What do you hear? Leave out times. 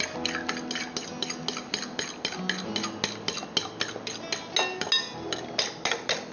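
Eggs being beaten in a glass bowl with a metal utensil.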